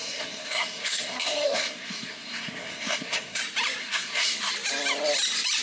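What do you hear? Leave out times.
Songbirds at a nest.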